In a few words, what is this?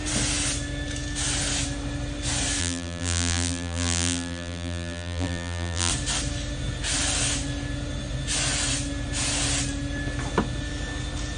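spray gun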